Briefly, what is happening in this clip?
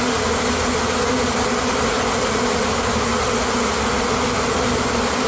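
Honeybees humming steadily from an open hive box where two swarms have just been combined. The hum is steady and even. The bees have not gone nuts and show no fighting.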